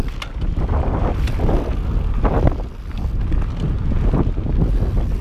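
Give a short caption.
Strong wind buffeting the action camera's microphone as a mountain bike rolls down a dirt trail, with several sharp knocks and rattles from the bike going over bumps.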